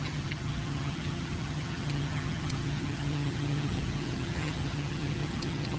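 Steady low motor hum, like a running engine, with two soft low bumps, one right at the start and one about three and a half seconds in, and faint short high ticks here and there.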